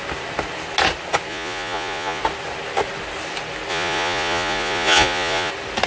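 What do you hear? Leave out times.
Plastic retaining clips of a Samsung 700T tablet's back cover snapping loose as a plastic pry tool works around the edge: scattered small clicks.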